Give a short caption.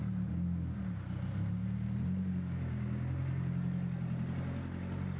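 Diesel engine of a loaded light dump truck pulling along a rough dirt track, its revs rising and falling.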